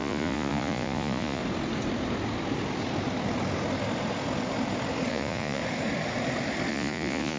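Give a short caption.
Stream water rushing, a steady full rushing noise with low rumbling under it.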